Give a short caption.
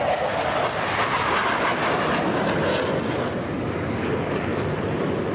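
Jet aircraft flying an aerobatic air-show display, its engine noise loud and continuous.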